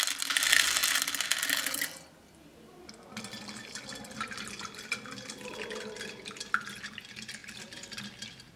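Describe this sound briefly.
A small plastic toy plunks into a glass bowl of water.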